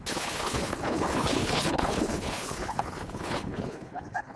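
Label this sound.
sled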